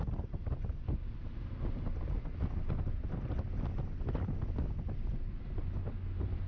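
Ford Fiesta ST at speed on a race track: a loud, steady low rumble of engine and road noise, with wind buffeting the microphone and frequent small knocks and rattles.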